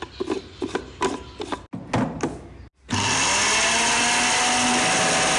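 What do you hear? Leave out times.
Brief clatters as dry spices are tipped into a small glass grinder jar and the jar is pressed onto its base.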